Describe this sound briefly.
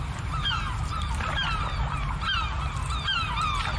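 A flock of birds calling continuously, many short overlapping calls, over a steady low rumble.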